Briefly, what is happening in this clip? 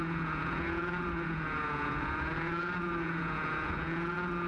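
Onboard sound of a 100cc two-stroke Formula A racing kart engine at part throttle, its pitch rising and falling in long swells through the corners.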